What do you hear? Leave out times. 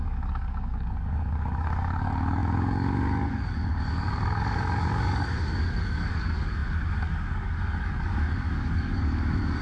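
Harley-Davidson FXDLS Low Rider S's Twin Cam V-twin engine running steadily under way at road speed.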